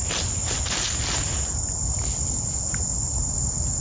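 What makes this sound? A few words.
insects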